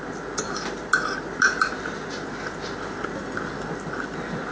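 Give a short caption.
Metal fork clinking and scraping against a ceramic plate while food is picked up, a handful of sharp, separate clinks.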